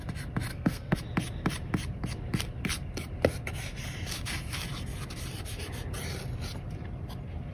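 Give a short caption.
Pencil drawing through fine white sand in a paper plate: a soft, grainy scratching and rubbing as the eraser end ploughs lines, with clusters of short ticks in places.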